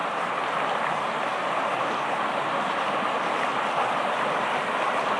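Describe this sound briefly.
Shallow rocky stream rushing steadily over stones.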